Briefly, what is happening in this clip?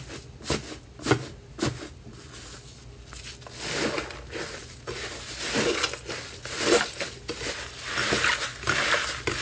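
Hands squishing slime. First a clear glitter slime gives scattered sharp clicks and pops.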